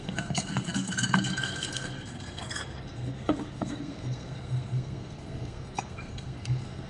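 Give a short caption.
Mouthwash poured from a plastic bottle into a glass dispenser through its narrow threaded neck.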